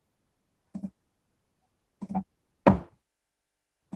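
Four short, sharp clicks of a computer mouse at uneven intervals; the third, about three seconds in, is the loudest.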